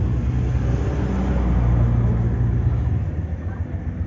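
A motor vehicle's engine running close by amid street noise. The low hum swells in the middle and fades after about three seconds.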